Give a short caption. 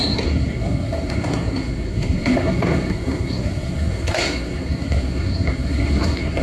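Line-array speaker cabinets and their metal rigging frames knocking and clanking as they are lifted off a stack: a handful of separate clunks.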